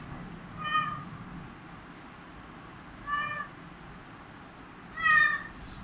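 Kitten meowing three times, short high-pitched meows a couple of seconds apart, the last one the loudest.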